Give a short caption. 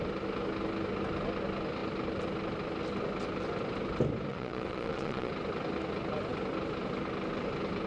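Steady hum of idling emergency-vehicle engines, with indistinct voices.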